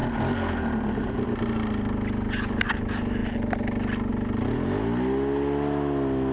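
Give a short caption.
ATV (four-wheeler) engine running under load while riding up a snow-packed trail.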